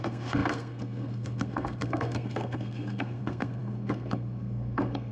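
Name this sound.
screwdriver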